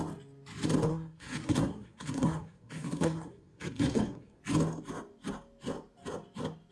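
Wooden pestle pounding crisp biscuits into crumbs in a ceramic bowl: a crunching stroke about twice a second. Near the end the strokes grow shorter and quicker as the biscuits break down to fine crumbs.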